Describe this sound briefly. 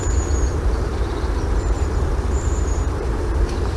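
Steady river flow and wind rumbling on the microphone.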